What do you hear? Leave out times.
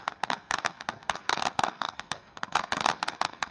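A ground firework going off: a rapid, dense, irregular volley of sharp cracks and pops.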